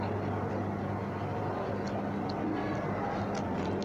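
Steady low hum and even background noise of a supermarket hall, with a few faint ticks near the end.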